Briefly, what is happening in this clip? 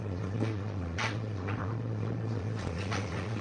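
Dishes being washed by hand in a kitchen sink: crockery and cutlery clinking a few times, with water sloshing between the clinks. A steady low hum runs underneath.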